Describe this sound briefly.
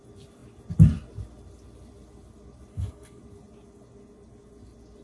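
Metal kitchen tongs tossing drained spaghetti in a stainless steel colander: a few scattered clicks and knocks of tongs against steel.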